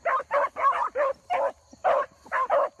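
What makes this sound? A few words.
dog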